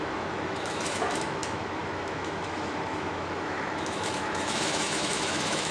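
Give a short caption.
Table-mounted sewing machine stitching in bursts as a folded fabric strip is sewn down along its edge.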